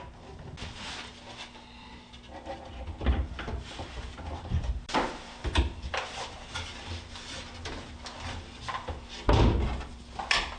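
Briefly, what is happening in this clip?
Wooden cabinet doors being hung and tried: scattered knocks and clacks of the wood doors against the cabinet frame.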